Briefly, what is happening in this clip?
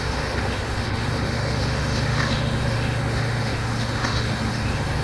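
Wild birds giving many short, high, downward-slurred chirps in loose series over a steady low hum.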